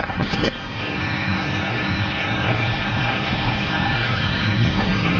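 A few sharp clicks, then a steady electric buzz from the 1981 Chevrolet Silverado's cab warning buzzer, fading out near the end.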